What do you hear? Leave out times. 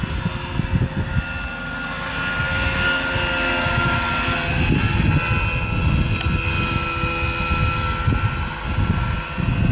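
Large radio-controlled scale EC145 helicopter in flight, converted to electric drive with a 340 KV Kontronic motor on 12S batteries.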